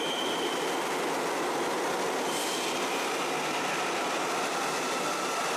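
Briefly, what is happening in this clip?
R62A subway train pulling into an underground station, with a steady loud rumble of wheels on rail.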